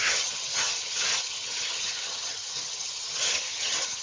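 Sliced capsicum in a tomato-onion masala sizzling as it fries in a pan. A spatula stirs and scrapes through it, with louder swishes every second or so.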